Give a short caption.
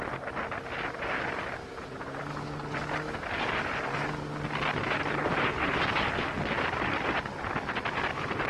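Snowmobile engine running under a varying throttle, its pitch stepping up and down several times.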